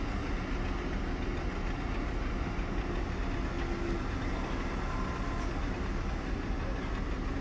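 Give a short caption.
Boat engine running steadily at an even pitch and level, with a few faint clicks.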